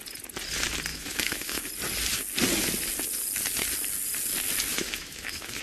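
Dung beetle sounds: many small irregular clicks and scratchy crackles over a steady hiss.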